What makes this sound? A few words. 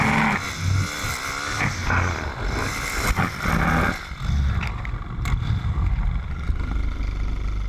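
string trimmer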